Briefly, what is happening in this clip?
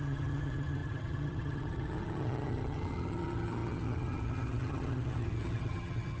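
Motorcycle engine running from on board the bike, its note rising and falling with the throttle through the bends.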